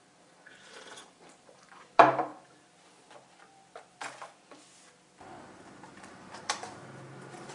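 Items being set down and moved about on a tabletop: one sharp knock about two seconds in, then lighter clicks and taps. A steady low hum comes in about five seconds in.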